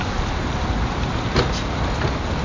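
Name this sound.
frying pan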